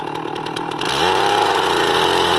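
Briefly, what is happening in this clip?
Gas chainsaw in an Alaskan chainsaw mill idling.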